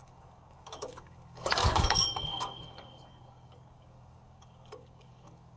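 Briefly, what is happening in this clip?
Handling of metal parts.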